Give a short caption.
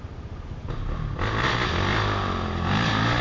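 Dirt bike engine revving on a trail.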